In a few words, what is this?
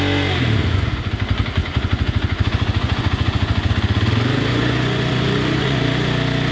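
motorcycle engine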